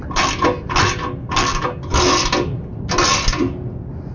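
A 13 mm socket ratchet clicking in repeated back-and-forth strokes as a bolt is tightened, about two strokes a second. It stops near the end.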